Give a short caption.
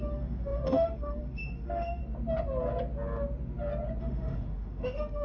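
Sumitomo SP-110 crawler pile driver's diesel engine running steadily, with many short pitched tones sounding over it, some bending in pitch.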